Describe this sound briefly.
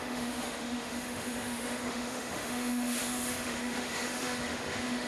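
Double-stack intermodal freight train's cars rolling past at speed, wheels running on the rails with a constant rumble and a steady droning tone underneath.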